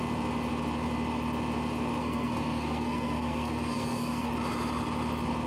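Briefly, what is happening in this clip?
Steady mechanical hum at one constant pitch, unchanging throughout.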